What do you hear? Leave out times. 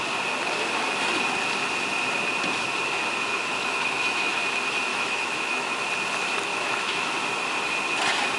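ZSF30 concrete reclaimer running as it washes and separates sand and gravel out of waste concrete. The machine noise is steady, with a constant high whine over it.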